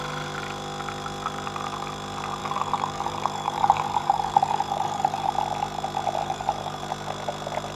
coffee machine at AEG, Muggenhof/Nuremberg
coffee machine at AEG